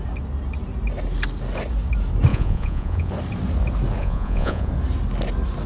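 Car driving slowly, heard from inside the cabin: a steady low engine and road rumble, with a light, even ticking about three times a second. There is a knock about two and a half seconds in.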